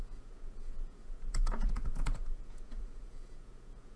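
Computer keyboard typing: a quick run of about half a dozen keystrokes midway through, with a couple of lighter taps just after, as a short word is typed.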